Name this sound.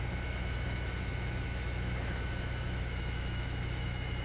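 engine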